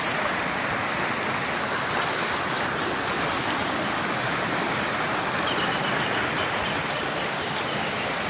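Shallow rocky river rushing over and between boulders in small rapids: a steady, even rush of water.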